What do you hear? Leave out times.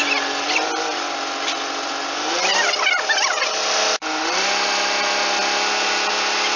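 Crane engine running under load, its pitch rising and falling as the dryer module is hoisted on cables.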